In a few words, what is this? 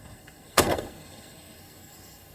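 car door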